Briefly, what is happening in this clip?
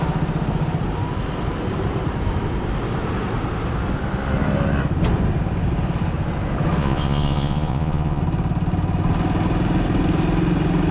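City road traffic heard during a drive: the steady running and road noise of the car and the vehicles around it.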